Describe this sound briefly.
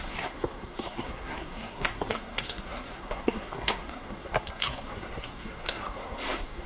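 Close-miked chewing and crunching of crispy fried chicken, with many sharp crackles and wet mouth sounds.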